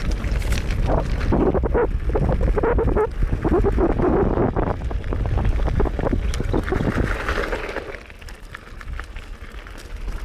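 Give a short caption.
Specialized Rockhopper Comp 29 hardtail mountain bike riding over dirt trail and gravel: tyres crunching and the bike rattling with many quick clicks and knocks, over a steady rumble of wind on the camera microphone.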